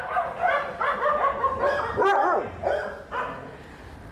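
Several dogs barking over one another at different pitches, with a higher yelp that rises and falls about two seconds in; the barking thins out near the end.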